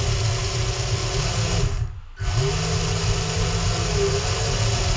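Small DC gearmotors of a Raspberry Pi Pico W rover spinning its wheels, a steady geared whir. They stop for a moment about two seconds in, then spin up again as the joystick is moved.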